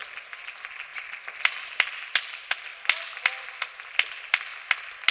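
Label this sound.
clapping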